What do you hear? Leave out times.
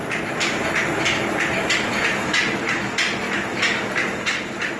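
Belt-driven flour mill (chakki) running, with a fast, even mechanical clatter over a steady machine hum.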